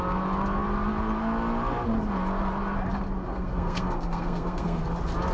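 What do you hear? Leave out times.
Citroën Saxo N2 rally car's four-cylinder 1.6 16-valve engine running hard under load, heard from inside the cabin.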